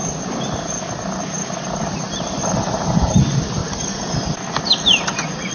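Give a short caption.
Outdoor natural ambience.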